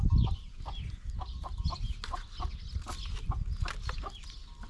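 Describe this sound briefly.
Chickens clucking with short repeated calls.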